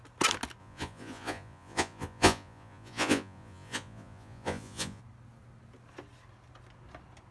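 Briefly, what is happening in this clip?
Plastic VHS clamshell case being handled and opened to take out the cassette.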